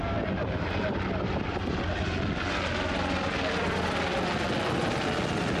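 UH-60 Black Hawk helicopter flying low overhead: loud, steady rotor and turbine noise, its pitch sliding down as it passes about halfway through.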